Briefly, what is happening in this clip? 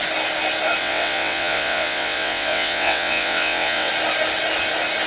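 Craft heat tool blowing hot air steadily over stamped card stock, a constant rush of air with a steady hum beneath it, drying the freshly coloured image.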